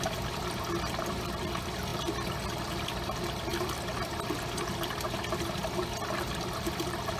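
Steady trickling and flowing water, as of water circulating through an aquaponics system's tank and plumbing.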